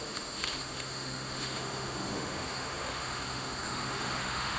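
Insects chirring in a steady, high-pitched chorus, with a faint low hum underneath.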